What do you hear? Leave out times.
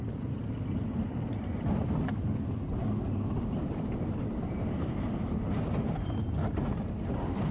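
Reverchon spinning roller coaster car running along its steel track: a steady rattling rumble of wheels on the rails.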